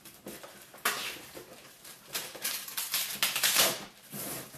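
Tape on the top of a cardboard box being slit with a blade and ripped away: a run of irregular scratchy rips and crackles.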